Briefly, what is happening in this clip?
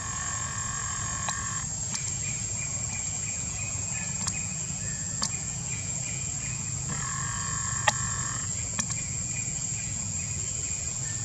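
Steady high-pitched insect buzzing.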